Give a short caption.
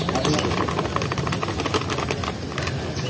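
Thin plastic bag crinkling and crackling in the hands as dry bait powder is shaken out of it into a metal bowl.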